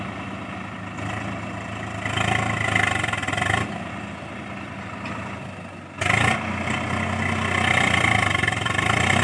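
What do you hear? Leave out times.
Swaraj 744 XT tractor's diesel engine running under load while pulling a trailer heaped with soil, revving up in several longer surges and easing back between them.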